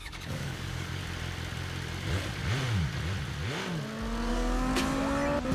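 BMW S 1000 RR's inline-four engine revved in two quick blips, the pitch rising and falling each time. About four seconds in a deep rumble starts, and the engine runs on with a steady note that slowly climbs in pitch.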